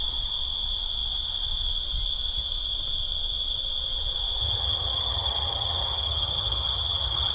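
Crickets chirring in one steady, unbroken high-pitched trill, over a low rumble on the microphone.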